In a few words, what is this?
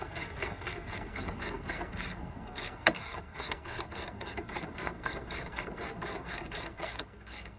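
ratchet wrench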